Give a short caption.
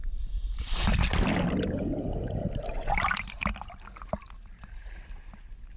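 Swimming-pool water splashing and sloshing around a GoPro camera as it dips under the surface and comes back up, with gurgling underwater. Several loud splashes stand out through the stretch.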